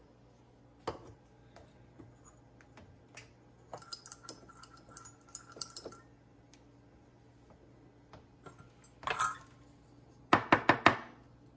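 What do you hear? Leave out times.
Metal clinks and knocks of a stainless-steel espresso portafilter being handled and set down on a countertop as ground coffee is dosed into it: scattered single strikes.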